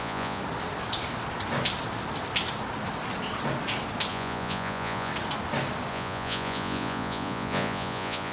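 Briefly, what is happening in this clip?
Steady winter rain falling, with individual drops tapping sharply close by throughout.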